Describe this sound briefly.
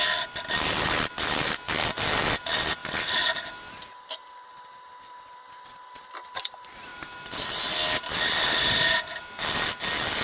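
Wood lathe spinning a walnut blank while a turning tool faces it flat to make a glue surface.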